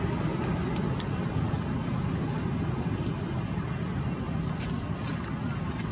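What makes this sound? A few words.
traffic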